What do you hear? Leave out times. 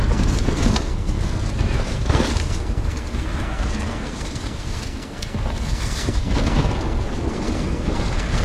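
Wind buffeting the microphone of a camera carried on a moving mountain bike, a steady loud rumble with frequent short knocks and rattles.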